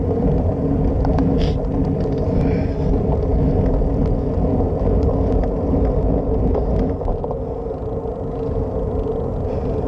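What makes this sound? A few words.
bicycle riding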